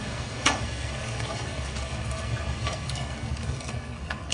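Milk being poured from a bowl into a steel kadhai of fried grated carrot, running and splashing steadily, with a single sharp knock a little under a second in.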